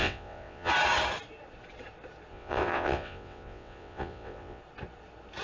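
Sheet-metal DVD drive parts clanking and clattering on a wooden workbench: a clank at the start, a longer scraping clatter about a second in, and a couple of knocks near three seconds. Near the end a cordless screwdriver starts whirring as it backs out a drive's cover screw.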